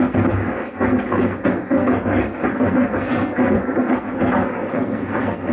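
Samsung WW80CGC04DAELE front-loading washing machine's drum tumbling wet laundry in the wash phase of a 40°C colours programme. Water sloshes and clothes flop over in a rough rhythm of about twice a second, over a steady motor hum.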